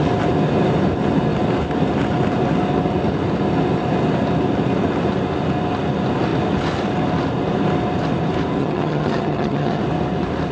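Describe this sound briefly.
Cabin noise of a Boeing 747-8i taxiing: the steady rumble of its GEnx engines at taxi power, heard from inside the cabin.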